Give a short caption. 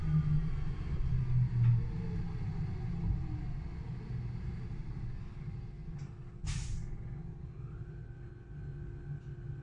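Solaris Urbino 12 Hydrogen fuel-cell bus slowing down: the electric drive's whine falls in pitch over a low rumble that gradually gets quieter.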